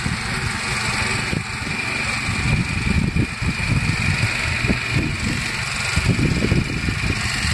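Briggs & Stratton lawnmower engine running steadily, heard at a distance, on a home-built radio-controlled mower.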